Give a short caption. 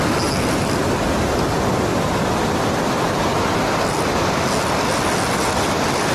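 Ocean surf breaking and washing up a sandy beach: a loud, steady rush of waves and foam.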